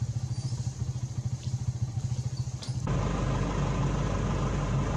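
A motor running steadily with an even, low pulsing drone, over a constant high-pitched hiss. About two and a half seconds in, it suddenly gets louder, with a steady hum added.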